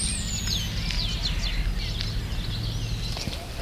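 Several wild birds calling and singing at once, a quick mix of chirps and descending whistles, the first a loud falling whistle. A low steady hum lies underneath and fades near the end.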